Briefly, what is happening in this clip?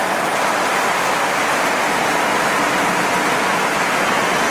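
Steady crowd noise from a full football stadium, a dense wash of many voices with no single voice standing out.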